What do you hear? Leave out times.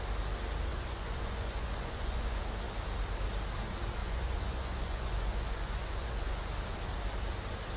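Television static from a blank channel: a steady, unchanging hiss, brightest in the high treble, over a low rumble.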